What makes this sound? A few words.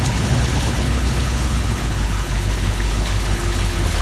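engine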